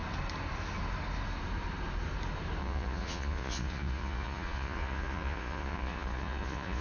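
Steady airliner cabin noise: a low rumble with air hiss, with a few faint clicks about halfway through.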